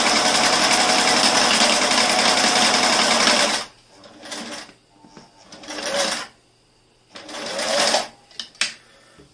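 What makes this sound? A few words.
sewing machine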